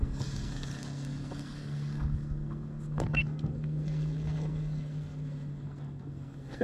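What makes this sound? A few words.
fishing reel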